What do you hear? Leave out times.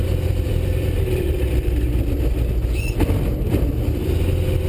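Rotax 912 flat-four aircraft engine and propeller running steadily at low power while taxiing, heard from inside the open cockpit.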